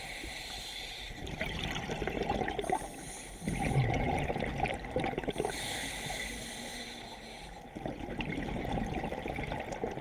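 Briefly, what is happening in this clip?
Scuba diver breathing through a regulator underwater.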